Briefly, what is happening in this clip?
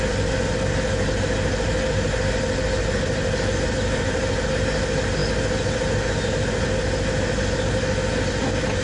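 Steady mechanical hum of an unseen running motor or engine, unchanging throughout with a constant mid-pitched tone over a low rumble. A few faint high peeps of chicks come through now and then.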